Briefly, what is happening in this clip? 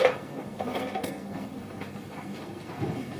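Shop background: a steady low hum with a few scattered light clicks and knocks.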